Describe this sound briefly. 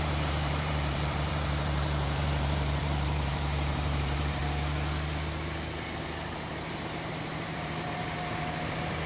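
Large band sawmill running steadily, its motor giving a loud low drone as the band blade saws through a big log.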